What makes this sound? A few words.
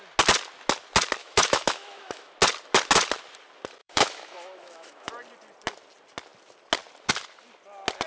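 rifle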